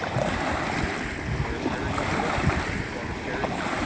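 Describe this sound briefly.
Small waves lapping and splashing in against a muddy riverbank, a steady surging wash, with wind buffeting the microphone.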